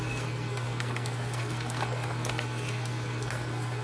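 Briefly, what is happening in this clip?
Walnut pieces sprinkled by hand onto bread in a glass baking dish: a few faint, scattered ticks over a steady low hum.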